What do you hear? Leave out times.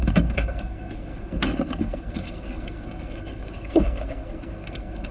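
Ezo squirrel at a wooden feeder tray.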